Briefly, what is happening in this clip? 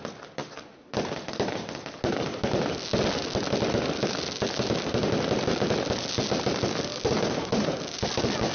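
Fireworks going off.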